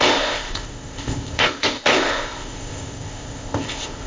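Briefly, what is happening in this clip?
Claw hammer tapping small nails into a wooden drawer frame in quick runs of light blows, three bursts of them, the blows getting harder within each run.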